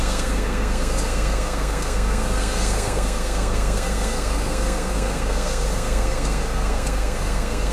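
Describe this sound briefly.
Steady buzzing of insects over a constant low hum.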